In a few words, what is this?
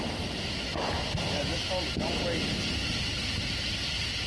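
sparkler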